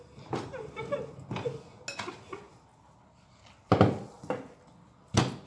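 Wooden rolling pin working dough on a silicone mat, with soft scattered knocks and rubbing. Two sharp knocks come about three and a half and five seconds in, as the pin is set down and the dough is handled.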